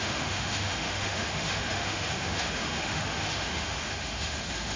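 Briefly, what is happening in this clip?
A drill press boring into wood.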